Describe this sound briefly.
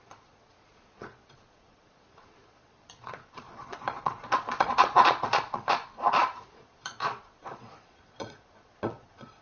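Table knife sawing through crisp-skinned roast goose.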